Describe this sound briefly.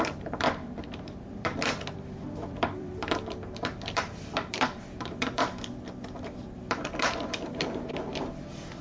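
Plastic Niutop pastel paint pens clicking and clattering against one another and the wooden desk as they are shuffled by hand into colour order, in irregular sharp clicks.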